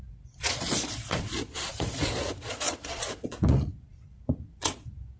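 A paper instruction leaflet rustling and crinkling as it is handled and turned over, with a dense crackle lasting about three seconds from about half a second in. Two short crackles follow near the end.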